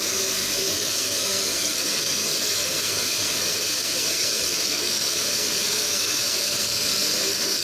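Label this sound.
water tap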